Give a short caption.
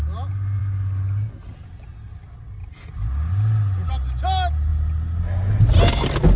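A vehicle engine running and revving up and down in steps, heard inside a pickup's cab during a snow recovery tow on a rope.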